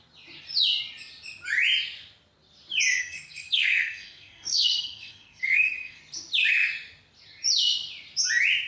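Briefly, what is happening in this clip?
Red-cowled cardinal (galo-de-campina) singing continuously.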